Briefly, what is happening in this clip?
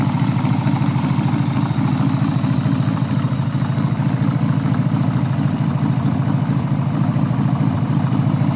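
A 1994 Harley-Davidson Sportster's air-cooled Evolution V-twin idling steadily and running well.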